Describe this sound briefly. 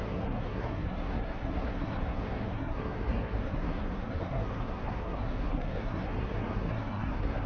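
A large waterfall in full flow after heavy rains: a steady, dense rush of falling water with a strong low rumble.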